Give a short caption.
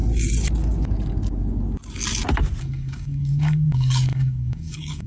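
Steady low rumble of a car cabin, with a few short crunching and scraping sounds of food being handled and bitten.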